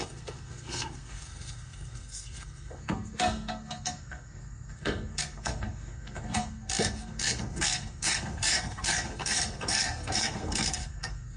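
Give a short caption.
Metal clinks and knocks from a brake caliper being refitted over new pads.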